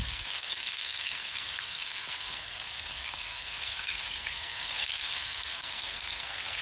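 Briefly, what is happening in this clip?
Sardines frying in a pan over a wood fire.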